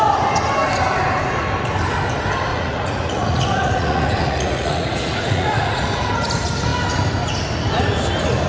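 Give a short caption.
Basketball dribbling on a hardwood court, with sneakers squeaking and indistinct voices of players and spectators echoing in a large gym.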